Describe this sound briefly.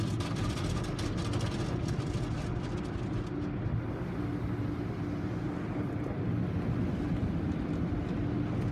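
Automatic tunnel car wash heard from inside the car's cabin: water spraying and splashing on the car over a steady machinery hum.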